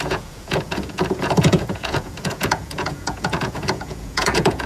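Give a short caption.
Irregular plastic clicks, knocks and rustling from a hand fitting a tail-light bulb holder back into its housing behind the car's rear trim.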